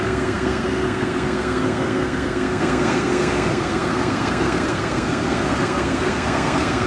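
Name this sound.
ship engine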